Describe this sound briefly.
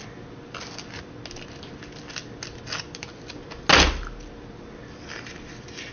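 A plastic knife scraping and spreading cream cheese onto a toasted bagel, with soft scrapes and small clicks as it dips into a small plastic cup of cream cheese.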